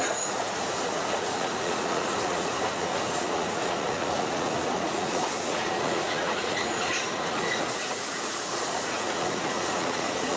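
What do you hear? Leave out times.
Narrow-gauge Alishan Forest Railway carriages running along the track, heard from an open carriage window: a steady rumble and clatter of wheels on rails.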